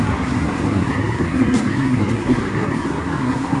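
Steady low outdoor rumble with no distinct events, the kind of background noise a walking microphone picks up outdoors.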